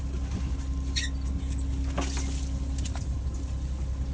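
Fishing boat's engine running steadily, a constant low drone with a held hum. A short high squeak comes about a second in, and a brief rushing noise about two seconds in.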